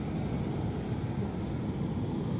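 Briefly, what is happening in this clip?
Hot-air balloon's propane burner firing in one long blast.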